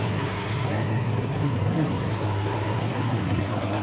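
Household sewing machine running steadily as it stitches a test seam through cloth.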